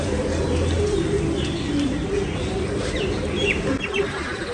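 A few quick bird chirps about three seconds in, over a steady wash of water running into the freshly cleaned duck pool as it refills.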